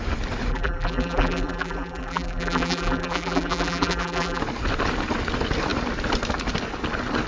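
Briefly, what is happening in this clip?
Mountain bike descending a rough, stony track: tyres crunching over loose rock, with constant knocks and rattles from the bike as it is pounded over the stones, over a low wind rumble on the camera's microphone.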